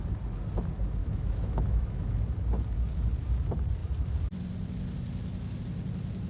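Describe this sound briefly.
Heavy rain drumming on a car in a downpour.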